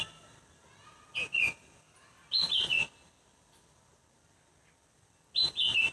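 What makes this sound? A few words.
bird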